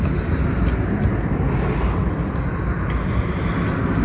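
Steady low outdoor rumble, with a few faint clicks as a saw blade is pushed into a reciprocating saw's blade clamp.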